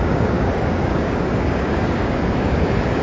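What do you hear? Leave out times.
Steady wash of ocean surf on a rock platform, with wind buffeting the microphone as a low, uneven rumble.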